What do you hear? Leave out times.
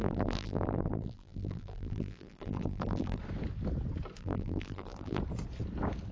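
Wind buffeting the microphone over open water, with a steady low rumble and many small knocks and rustles as a nylon trammel net is hauled by hand into a small boat.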